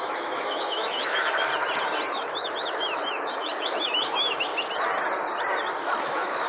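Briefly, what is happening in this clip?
A chorus of many birds chirping and trilling at once, dense and continuous, over a steady background hiss.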